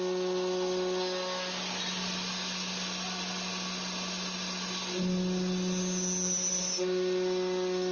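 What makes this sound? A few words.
CNC machine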